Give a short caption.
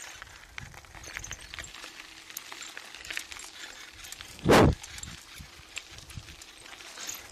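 Bicycle rolling along a gravel track: a steady crunch and rattle of tyres on loose stones, picked up on a handheld phone.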